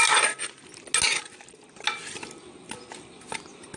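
Spoon scraping and knocking against the sides of a cast iron potjie pot while stirring chunks of carrot and potato in sauce: two loud scrapes in the first second and a half, then a few lighter clinks.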